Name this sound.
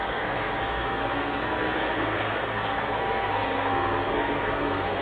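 background noise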